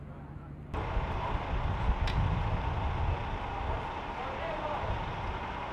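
Indistinct background voices and general ambient noise. The noise steps up suddenly and becomes much louder about half a second in, with a single click partway through.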